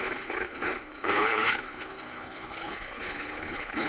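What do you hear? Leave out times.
Dirt bike engine revving hard under acceleration, its pitch climbing and dropping back again and again as the gears change, over a low wind rumble on the microphone and scattered knocks.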